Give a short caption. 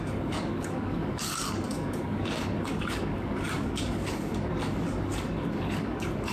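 A person biting and chewing food, with many small crunchy mouth clicks.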